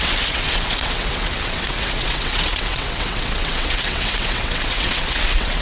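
Dry fallen leaves rustling and crackling now and then as a hand pushes through the forest litter, over a steady low rumble.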